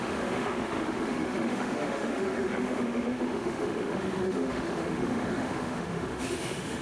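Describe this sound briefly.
Hankai Tramway Mo161, a late-1920s-built streetcar, running past with the growl of its nose-suspended traction motors and its wheels on the rails.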